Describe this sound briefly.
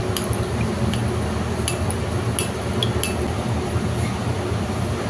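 Metal spoon stirring sauce in a glass bowl, clinking against the glass a few times, over a steady low hum.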